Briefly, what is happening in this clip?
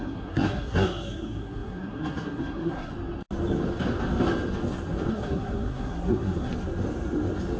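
Passenger train running on the rails: a steady rumble with a few sharp clacks from the wheels.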